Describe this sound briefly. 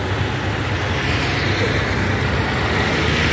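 Steady road traffic noise from passing cars, auto-rickshaws and motorbikes, an even low rumble.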